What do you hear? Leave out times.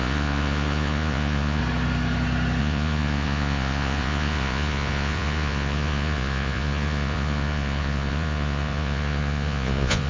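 The 6.7-litre Cummins turbo-diesel of a 2012 Ram 5500 idling steadily. It is heard first from outside the truck.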